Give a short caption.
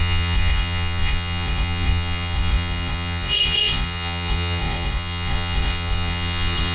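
Motorcycle engine running as it rides slowly.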